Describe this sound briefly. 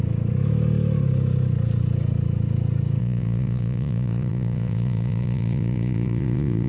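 Benelli 300 motorcycle's parallel-twin engine running at low revs while the bike rolls slowly, with small rises and falls in pitch.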